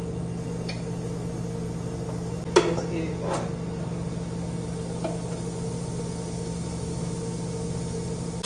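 Wire fry basket of a small electric deep fryer clunking down into place about two and a half seconds in, with a lighter clink just after, then breaded catfish frying in the oil with a faint high sizzle over a steady low hum. A plastic bag rustles near the end.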